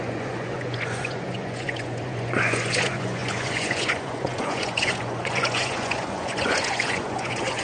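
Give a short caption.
River water lapping and splashing against the side of a small inflatable boat as it drifts, with a steady low hum underneath.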